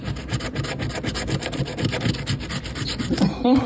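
A coin scratching the coating off a paper scratch-off lottery ticket: a quick run of short scratch strokes for about three seconds. A brief burst of voice follows near the end.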